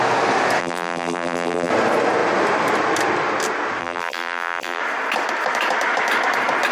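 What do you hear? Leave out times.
Automatic transmission fluid pouring steadily from the valve body into a drain pan as the transmission filter is pulled off, the release the mechanic warns of when the fluid is warm.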